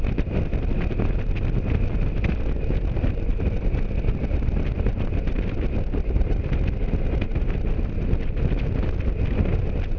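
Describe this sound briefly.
Motorcycle engine running at a steady cruising speed, mixed with wind rushing over the microphone, heard from the rider's seat behind the windshield.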